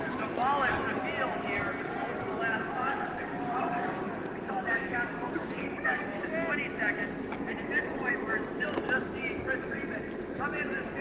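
Indistinct speech, with the voice of a race announcer giving commentary over a loudspeaker.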